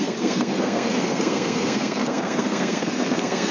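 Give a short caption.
Motorboat under way at speed: wind buffeting the microphone and water rushing along the hull, a steady loud rush.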